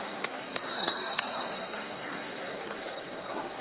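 Wrestling-gym hall noise: spectators' voices and scattered sharp knocks, with a brief high steady tone about a second in.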